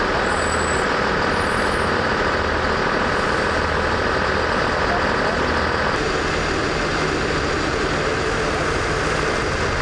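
Fire engines' diesel engines running steadily at idle.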